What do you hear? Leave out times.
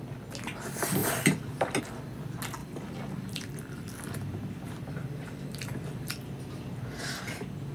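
Close-up eating sounds of chowmein noodles: slurping and chewing, with light clicks of a metal fork and spoon against the plate.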